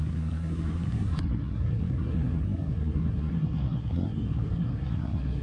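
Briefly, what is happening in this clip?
Motorcycle engine running steadily under way.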